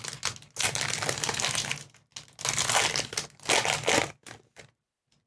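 Trading-card pack wrapper being torn open and crinkled in several irregular rustling bursts; the rustling stops a little over four and a half seconds in.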